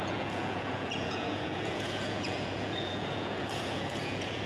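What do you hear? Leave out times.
Badminton rally.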